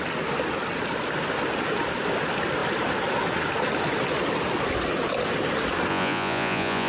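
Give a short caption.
Waterfall water rushing steadily over a rock slab, with two brief knocks.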